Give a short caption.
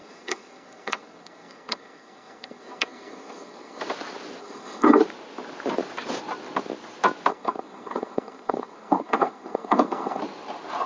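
Scattered small clicks and knocks from hand work on a radiator: a small coolant hose being pushed onto its neck and its worm-drive hose clamp being tightened with a screwdriver.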